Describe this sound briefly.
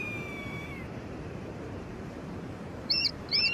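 Eagle calling.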